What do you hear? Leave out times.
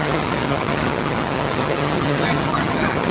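Whitewater rapids rushing steadily around a raft.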